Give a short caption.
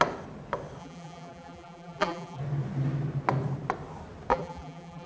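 A pen tapping and scraping on an interactive display screen as letters are written. It gives a string of sharp, irregular clicks, about nine in all, each with a short ring.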